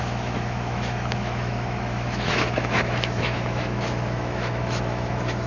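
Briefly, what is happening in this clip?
A steady low mechanical hum.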